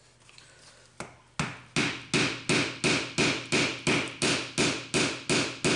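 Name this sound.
mallet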